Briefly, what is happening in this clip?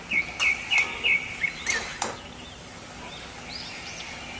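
Sliced pointed gourd sizzling as it is stir-fried in a hot kadai, with a spatula scraping and ticking against the pan.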